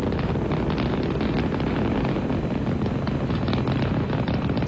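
Saturn V rocket's first-stage engines during ascent: a steady, heavy low rumble with continuous crackling.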